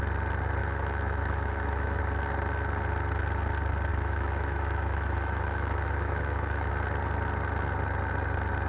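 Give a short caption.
Powered-paraglider (paramotor) engine and propeller running steadily in flight, heard close up from the pilot's harness.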